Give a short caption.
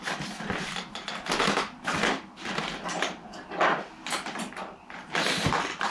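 Handling noises: a string of knocks, scrapes and rustles as a black box-shaped cabinet is moved and set down, with clothing rustle and footsteps.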